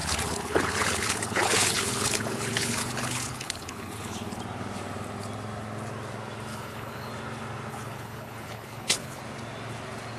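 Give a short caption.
A vehicle engine running low and steady through flood water, with two spells of rushing noise.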